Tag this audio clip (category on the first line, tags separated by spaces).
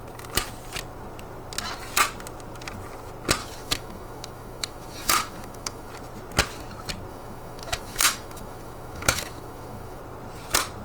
Sound effects > Objects / House appliances
case close